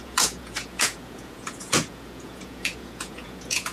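Glossy Bowman baseball cards being flicked through one at a time, each card snapping off the stack with a sharp click: three louder clicks in the first two seconds, then a few softer ones.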